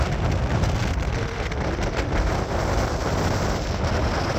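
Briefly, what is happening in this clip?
Wind buffeting the microphone aboard a moving ferry: a loud, steady rushing noise with an uneven rumble underneath.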